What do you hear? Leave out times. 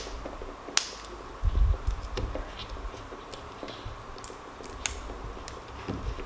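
A small plastic toy wrapper being handled and pulled open by hand: scattered crinkles and sharp clicks.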